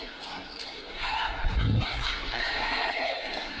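A basketball dribbling on a hardwood gym floor during live play, with a heavy low thump about two seconds in and voices and shouts from players and the crowd underneath.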